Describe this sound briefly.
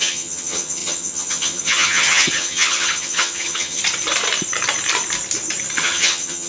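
Aluminium foil crinkling and rustling in irregular bursts as it is peeled open by hand.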